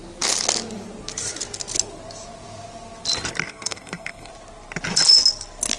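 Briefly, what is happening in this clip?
Metal jewelry and beads clinking and rattling as a heap of pieces is rummaged through by hand, in several short bursts.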